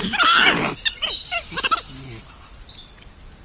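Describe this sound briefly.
Capuchin monkeys calling.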